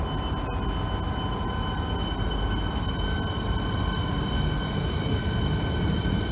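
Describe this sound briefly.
Siemens Nexas electric suburban train rolling past and away along a curve. Its wheels squeal steadily in several high ringing tones over the rumble of the cars, and the sound fades as it draws off.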